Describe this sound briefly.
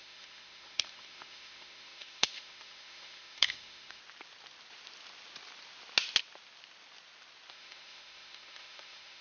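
Steady rain, with about a dozen sharp cracks of dead sticks being snapped for firewood.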